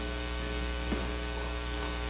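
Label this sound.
mains hum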